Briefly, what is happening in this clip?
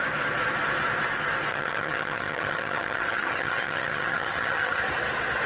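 Water-cooled circular saw of a stone block cutter grinding steadily through a silver-grey granite-like block, with its cooling water splashing over the blade.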